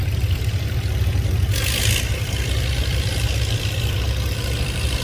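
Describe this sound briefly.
Antique farm tractor engine running at a steady low drone.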